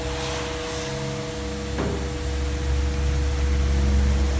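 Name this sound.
welding machine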